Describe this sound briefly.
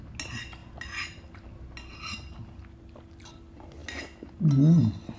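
Metal spoons clinking and scraping on plates in scattered short clicks as two people eat, with some chewing.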